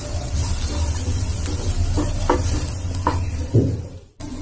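Spatula stirring and scraping chopped vegetables in a non-stick kadai, with a quiet frying sizzle underneath, mixing in freshly added spice powder. A few short scrapes come in the second half, and the sound cuts out for a moment near the end.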